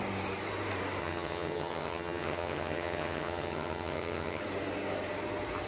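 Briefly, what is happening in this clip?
Shark upright vacuum cleaner running steadily as it is pushed over a woven rug and a wooden floor, with a faint steady whine and a few light knocks along the way.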